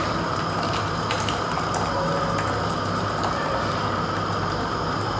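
Meat cooking water pouring in a steady stream from an aluminium pressure cooker into a plastic bowl.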